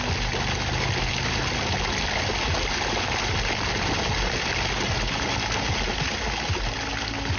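Water gushing and splashing steadily where it surges up through a pond's surface from an underwater outlet.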